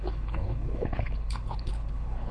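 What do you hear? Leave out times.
A person biting and chewing peeled shrimp off a skewer, with wet mouth clicks throughout and several louder bites scattered through.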